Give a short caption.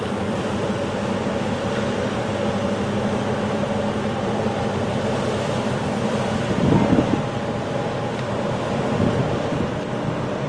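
Steady drone of a ship's engine mixed with wind and lapping water.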